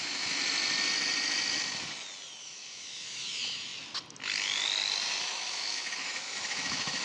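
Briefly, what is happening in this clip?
Handheld high-speed rotary tool with a wire-brush bit scrubbing rust off an old wrench: a steady high whine over the scratch of the brush on the metal.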